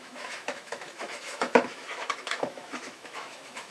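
Foamboard pieces being handled and slid on a cutting mat: a sharp tap at the start, then irregular light scrapes, rustles and taps.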